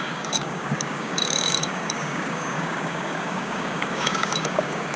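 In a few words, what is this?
fishing reel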